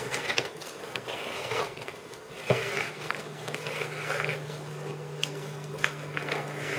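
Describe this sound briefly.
Crinkling and crackling of a clear plastic sticker sheet as stickers are peeled from their backing and pressed onto a paper planner page, with many small clicks and taps.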